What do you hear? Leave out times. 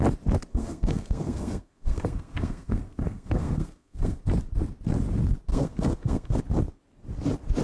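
Long acrylic nails and fingers rubbing and scratching quickly through hair.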